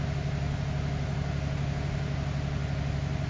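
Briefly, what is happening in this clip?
Cummins diesel engine and Voith driveline of an Alexander Dennis Enviro400MMC double-decker bus, heard inside on the upper deck, running steadily under power.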